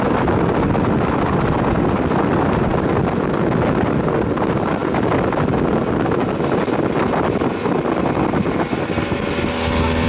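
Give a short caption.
Mercury 75 outboard motor running steadily at speed, mixed with rushing water and wind buffeting the microphone.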